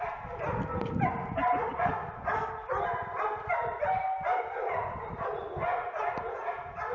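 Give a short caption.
Dogs in rough play, an Irish wolfhound and smaller puppies, barking and yipping over and over in quick succession, with short pitched calls overlapping throughout.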